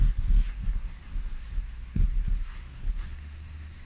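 An edding 360 whiteboard marker drawing on a whiteboard: a string of soft, irregular low taps, about three a second, as the pen strokes and lifts, over a faint steady low hum.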